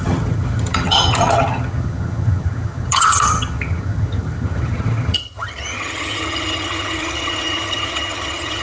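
Soft handling sounds with a short, sharp clink about three seconds in. Then, after a brief drop-out, a small electric motor spins up and runs with a faint, steady whine.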